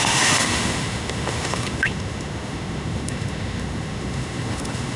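A short slosh of shallow water at the start, then a single sharp click about two seconds in, over a faint steady murmur of river water.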